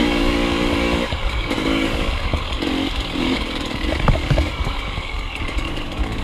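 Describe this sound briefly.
KTM dirt bike engine running at low revs as it works slowly along a rough trail, the pitch rising and falling as the throttle opens and closes. Occasional short knocks from the bike over bumps.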